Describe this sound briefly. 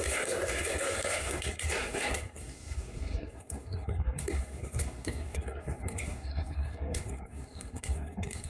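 Wood fire crackling inside a rocket stove, with irregular sharp snaps and pops over a low steady rumble.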